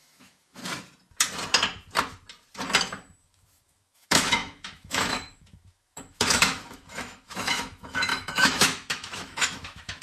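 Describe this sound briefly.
Rusty scrap steel pieces (old files, rebar, a hammer head) knocking and scraping against each other and the sides of a galvanized metal bucket as hands rummage through it, in several bursts of rattling.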